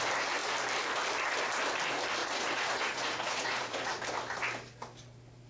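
Audience clapping steadily, dying away about four and a half seconds in.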